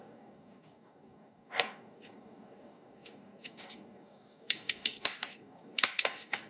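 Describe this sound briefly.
Small hard clicks from a plastic neckband earphone and its earbuds being handled: a few separate clicks.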